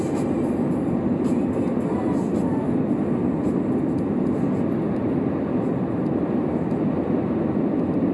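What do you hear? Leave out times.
Steady road noise inside a moving car: tyres on the road and the engine running at a constant cruising speed, an even rumble with no change.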